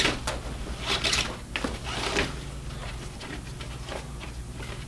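Nylon lashing straps being pulled through a sled's rings and across a tarp-wrapped load, with about four quick rustling pulls in the first two and a half seconds, then quieter handling.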